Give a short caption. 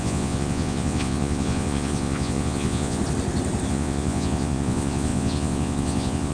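A small engine running steadily at idle, a fast even pulsing with a steady low hum, with a few faint clicks over it.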